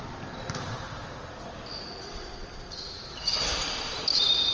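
Basketball being bounced on an indoor court, with a few dull thumps and short high sneaker squeaks from the players, echoing around a large sports hall.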